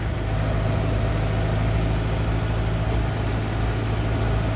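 Tractor engine running steadily, heard from inside the cab while the tractor drives across a field, with an even low drone and no change in pace.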